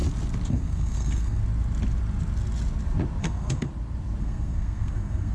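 A steady low rumble with a handful of sharp clicks and knocks around the middle, as a plastic storage box is gripped and stood up from.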